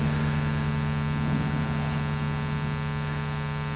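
Steady electrical mains hum, a low buzz with a ladder of evenly spaced overtones, running unchanged through the church sound system's feed.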